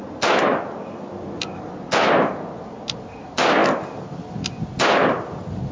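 Four deliberate shots from a 7.5-inch AR-15 pistol, about a second and a half apart, each with a short echoing tail. Between the shots there are faint light clicks.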